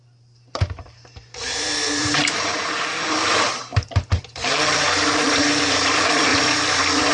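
Electric stick blender running in two bursts through cold-process soap batter, with a pause of about half a second in between and a few sharp knocks, as the batter is blended toward a very light trace.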